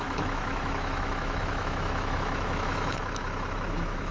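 Mack AC straight-six diesel engine of a tandem-axle day cab truck idling steadily, with a few sharp knocks from climbing up into the cab, one shortly after the start and two about three seconds in.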